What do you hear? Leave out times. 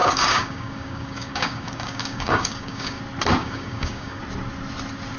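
A stack of trading cards handled and sorted by hand.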